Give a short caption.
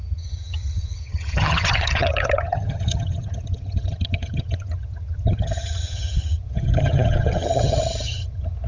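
Scuba diver breathing underwater through a regulator: hissing inhalations alternating with louder bubbling exhalations, several breaths in a row.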